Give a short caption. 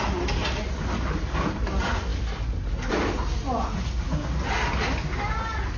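Restaurant dining-room sound.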